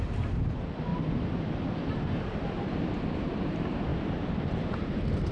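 Wind buffeting the microphone: a steady, low, fluctuating rush of noise.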